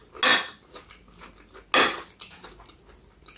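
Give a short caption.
Metal fork clinking and scraping on a ceramic plate, about a dozen sharp clinks spaced unevenly, with quieter chewing and mouth sounds between them as rice and curry are eaten.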